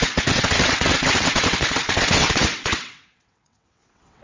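A strip of Ghost Platinum flash crackers going off in a rapid, dense string of sharp bangs for about three and a half seconds, then stopping suddenly. A few short sliding tones follow near the end.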